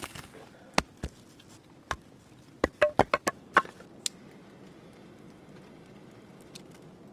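A spade digging into soft forest soil with a couple of scraping strokes, followed by single sharp clicks and then a quick run of six or seven sharp knocks about two and a half to three and a half seconds in. After that only a faint steady hiss remains.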